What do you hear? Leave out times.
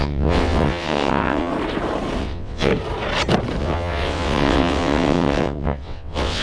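Snowboard sliding and scraping over hard, icy snow at speed, with wind buffeting the microphone and a few sharp knocks as the board hits bumps.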